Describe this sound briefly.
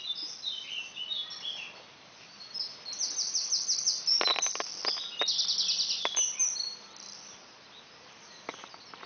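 Several songbirds singing outdoors.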